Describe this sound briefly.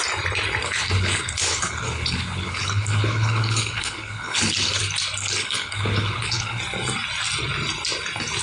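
Besan-battered stuffed green chillies sizzling in hot oil in a black iron pan, with scattered sharp pops and clicks.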